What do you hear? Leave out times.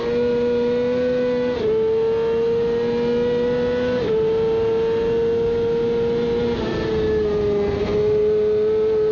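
Kartcross's 600cc engine at high revs, heard from the cockpit.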